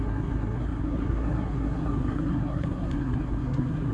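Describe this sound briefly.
Motorcycle engine running steadily under way, heard on board.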